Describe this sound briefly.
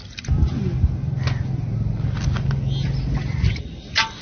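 Water sloshing, splashing and dripping as pieces of raw quail meat are rinsed by hand in a metal bowl.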